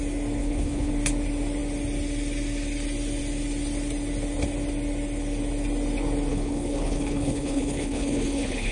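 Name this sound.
boat machinery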